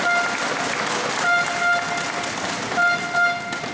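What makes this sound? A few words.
crowd and table tennis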